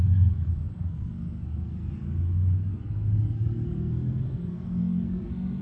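2012 Mercedes E63 AMG twin-turbo V8 with downpipes and a custom X-pipe exhaust, running at low revs with a low, steady rumble that swells and eases a little without any sharp rev.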